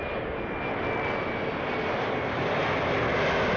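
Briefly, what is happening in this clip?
A Bombardier CRJ-700's two rear-mounted GE CF34 turbofans pass low overhead on landing approach.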